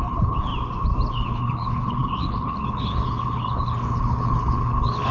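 Small birds chirping and twittering in quick, short calls over a steady high whine, typical of a boat's electric trolling motor running.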